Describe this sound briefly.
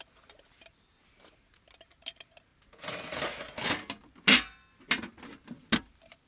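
Metal camp gear clinking and clattering against a steel storage box as it is packed and the lid is set down: a string of sharp knocks and clinks.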